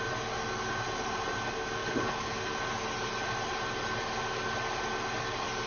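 KitchenAid Classic Plus tilt-head stand mixer running steadily at one speed, its motor giving a constant whine and hum as the flat beater whips thick pound cake batter in a stainless steel bowl.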